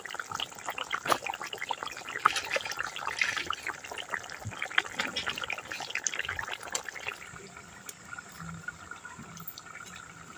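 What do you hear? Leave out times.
Fish curry boiling hard in a wide metal pan over a wood fire.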